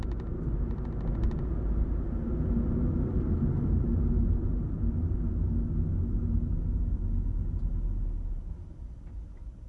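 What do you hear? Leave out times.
Car road noise heard from inside the cabin.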